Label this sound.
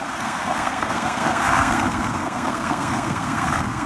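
car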